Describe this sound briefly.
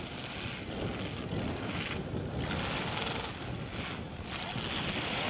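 Demolition derby cars' engines revving hard and unevenly, rising and falling in pitch, with repeated crunching metal-on-metal collisions as the cars ram each other.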